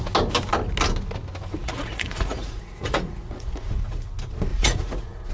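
Clicks, knocks and clothing rustle as a person climbs out of a small aircraft's cockpit, brushing against the seat harness and stepping onto the seat, with a dull low rumble underneath.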